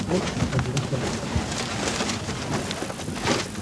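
Crackling rustle of paper letters being shuffled and pushed aside by hand inside a large trunk.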